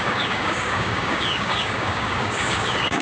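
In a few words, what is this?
ambience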